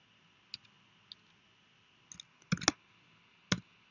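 Keystrokes on a computer keyboard as a filename is typed, slow and uneven. There are faint single taps about a second in, then a quick run of several keys just before the three-second mark and one more near the end.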